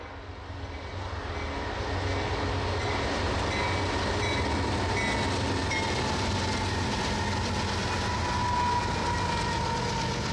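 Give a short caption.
BNSF freight locomotive's multi-note air horn sounding a series of long blasts, the last one short, as the train approaches.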